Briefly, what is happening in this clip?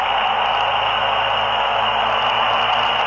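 Steady rush of wind and road noise on the microphone of a camera riding along on a moving vehicle, with a steady high tone over it.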